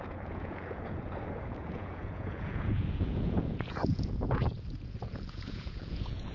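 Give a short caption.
Sea water sloshing and splashing around a camera held at the surface, with surf rumbling and wind buffeting the microphone.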